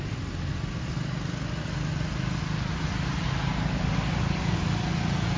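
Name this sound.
vehicle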